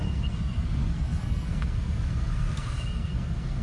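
Low, steady rumble of a car's engine and tyres heard from inside the cabin while driving slowly, with two faint short high-pitched tones, one at the start and one near the end.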